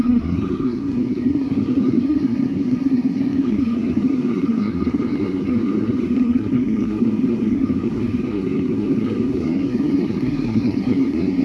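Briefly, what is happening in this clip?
Homemade drum furnace running hot with air forced in through a pipe at its base: a loud, steady roar of blower and fire, with a thin steady whine above it.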